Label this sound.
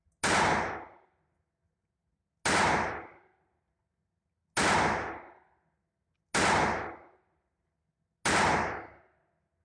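pistol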